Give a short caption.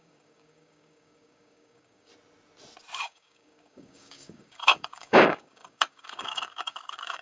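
Small plastic and metal linkage parts handled by fingers.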